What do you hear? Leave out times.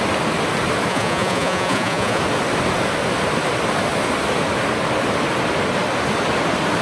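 Steady rushing of fast-flowing water, an even, unbroken wash of noise with no change in level.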